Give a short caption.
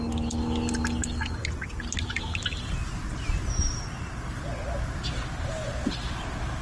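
Motor oil pouring from a plastic jug through a funnel into a car engine's oil filler.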